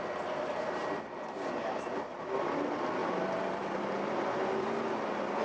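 Volvo B7TL double-decker bus running under way, heard from inside on the upper deck. The level dips briefly about a second in, then several whining tones from the drivetrain rise steadily in pitch as the bus picks up speed.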